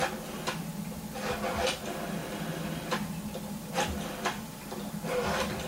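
Rotary dial of a Northern Telecom 500 telephone being dialed: quiet clicks at uneven spacing as the dial is pulled round and spins back, one digit after another.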